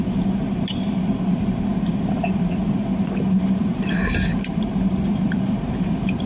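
Room tone: a steady low hum with a few faint clicks, a soft rustle about four seconds in.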